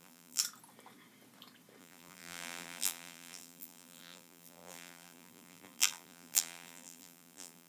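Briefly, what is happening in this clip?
Close-up chewing of saucy rotisserie chicken.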